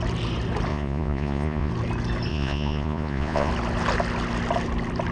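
Steady low drone of a motor, even and unchanging, with faint scattered clicks over it.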